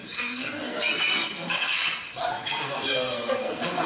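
Knives and forks clinking against plates and glasses, with a couple of sharper clinks about a second and two seconds in, over the chatter of many diners.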